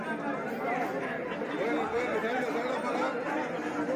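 A large crowd of devotees, many voices talking and calling at once in a steady, loud hubbub.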